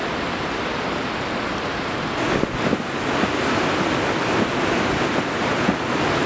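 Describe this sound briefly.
Glacial meltwater rushing steadily over the ice.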